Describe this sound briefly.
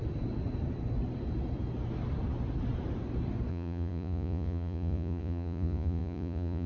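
Wind rumbling on the microphone outdoors, a steady low noise that flutters with the gusts.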